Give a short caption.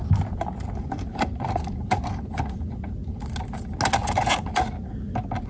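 Wire cutters snipping the copper house wires off a burned-out electrical outlet close to its body, heard as scattered sharp snips and metallic clicks with handling of the outlet and wires between, over a faint low hum.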